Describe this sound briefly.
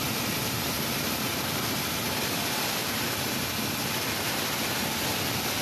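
Wall saw cutting through a wall: a loud, steady grinding noise.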